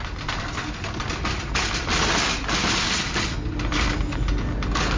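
Plastic shopping cart rattling as it is pushed across a hard store floor, loudest in the middle stretch and again briefly near the end.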